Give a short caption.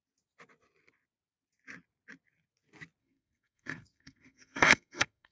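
Scratchy crackling and rubbing of a clip-on microphone's foam windscreen being handled by fingers: scattered short crackles with gaps between them.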